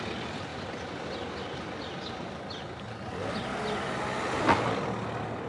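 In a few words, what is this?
car door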